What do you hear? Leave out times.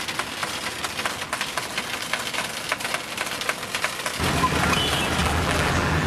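Rain pattering close by, a dense run of small drop ticks.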